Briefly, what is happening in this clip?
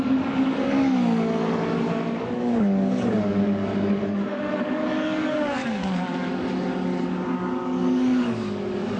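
Small-engined classic racing cars, Minis among them, running hard and passing one after another.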